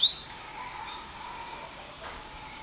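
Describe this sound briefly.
Olive-backed (yellow-bellied) sunbird calling.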